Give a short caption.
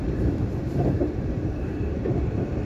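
Siemens Nexas electric suburban train running along the line, heard from inside the carriage as a steady low rumble of wheels and motors.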